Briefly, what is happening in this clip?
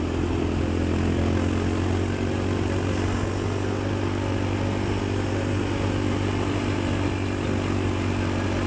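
Yamaha Raptor 700 ATV's single-cylinder four-stroke engine running while riding, its note stepping up and down a few times as the engine speed changes.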